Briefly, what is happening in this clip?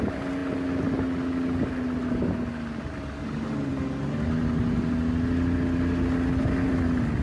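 Snowmobile engine running steadily while riding.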